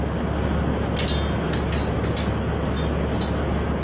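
A few light metal clinks and taps from starter-motor parts being handled, the sharpest about a second in, over a steady low hum.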